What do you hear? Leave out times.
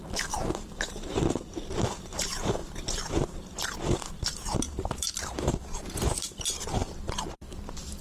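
A person biting and chewing coloured ice chunks and shaved ice.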